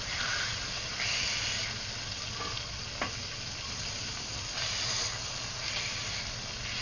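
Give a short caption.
Bacon sizzling on a flat-top griddle.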